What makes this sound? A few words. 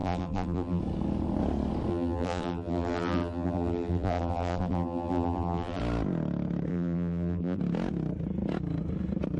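ATV engine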